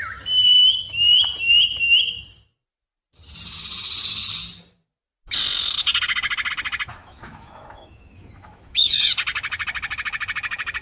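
Recorded calls of a female sirpu (common iora), played as a bird-trapping lure. First a falling whistle and four short clear notes, then a harsh hiss, then two long, loud buzzy rattling trills.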